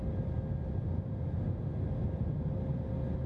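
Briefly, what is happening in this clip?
Airbus A319 cabin noise in the climb after take-off: a steady rumble of the jet engines and airflow, with a steady whining tone running over it.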